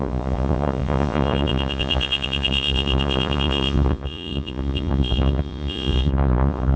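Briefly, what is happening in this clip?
A KTM RC sport motorcycle being ridden.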